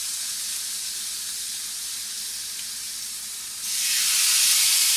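Raw seasoned New York strip steak sizzling on a hot ridged stovetop grill pan. About four seconds in, a second steak is laid on and the sizzle jumps louder.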